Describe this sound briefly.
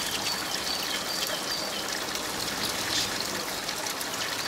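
A flock of small finches calling and twittering, with many short high chirps and a repeated short note scattered throughout, over a steady background hiss.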